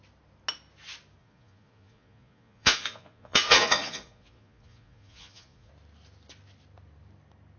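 Hammer blows on a steel drift knocking a rusted, crumbling tube out of an outboard motor's aluminium clamp bracket: one ringing metallic strike about half a second in, then a louder cluster of strikes from about two and a half to four seconds in.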